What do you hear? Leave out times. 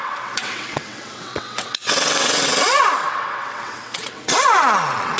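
Impact wrench loosening cylinder head bolts in about five short hammering bursts, its motor whining down in pitch after each trigger release.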